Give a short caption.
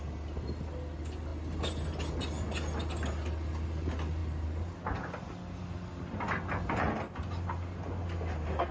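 Komatsu PC400-7 crawler excavator's six-cylinder diesel engine running with a steady low drone that drops and rises a few times as the machine works. Intermittent metallic clanks and squeals come from the steel tracks and working gear as it moves.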